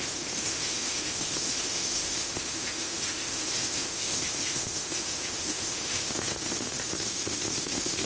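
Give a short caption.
Heavy rain falling steadily on bare ground, a dense even hiss of drops with fine patter.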